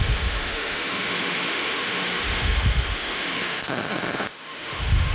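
Lincoln POWER MIG 210 MP welder arc crackling steadily while tack-welding a thin-gauge sheet-steel patch. The arc cuts out just before four and a half seconds in and strikes again a moment later for the next tack.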